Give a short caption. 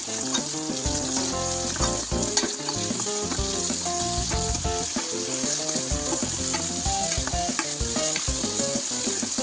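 Thick masala paste sizzling in a stainless steel pan as it is stirred with a metal spoon.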